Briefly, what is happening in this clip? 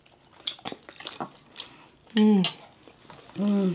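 Metal forks and spoons clinking and scraping against ceramic plates and glass bowls in scattered sharp clicks while food is eaten.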